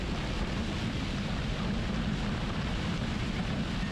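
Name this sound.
disc harrow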